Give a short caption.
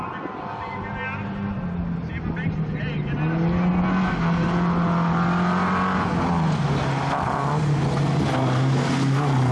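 Several bilcross race cars racing past together, their engines revving up and down as the drivers accelerate and lift through the corners.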